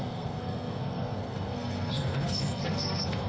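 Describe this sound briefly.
Diesel engine of a tracked hydraulic excavator running steadily under load as it digs a trench, with repeated clanks and scrapes of the bucket in rocky soil.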